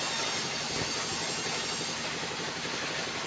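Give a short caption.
Diesel-driven vertical band saw cutting boards.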